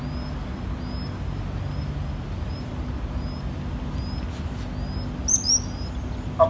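Small birds chirping at dusk: a steady series of short, high, rising chirps about two a second, with a brief louder flurry of higher calls about five seconds in. A low steady hum runs underneath.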